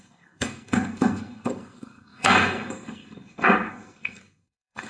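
Heavy steel cleaver chopping a corn cob on a wooden chopping board: about eight uneven chops, the loudest about two and a half seconds in.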